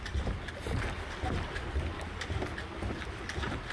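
Footsteps on the wooden planks of a pier deck, faint irregular knocks, over a low rumble of wind on the microphone.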